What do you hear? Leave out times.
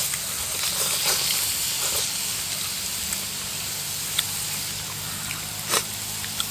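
Eating sounds: noodles slurped and chewed.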